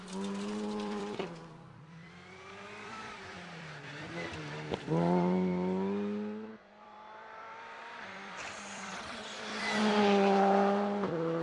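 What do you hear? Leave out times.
Rally car engines under hard acceleration.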